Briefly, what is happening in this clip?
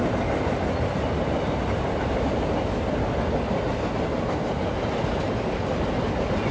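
Freight train of loaded flatcars rolling past: a steady, continuous rumble and clatter of steel wheels on the rails.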